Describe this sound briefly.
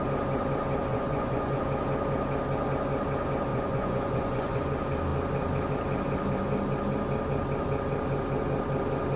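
City bus interior.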